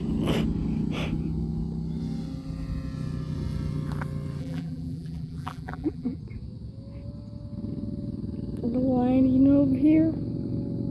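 A steady low hum runs under everything. About eight and a half seconds in, a drawn-out, wavering voice sounds for about a second and a half.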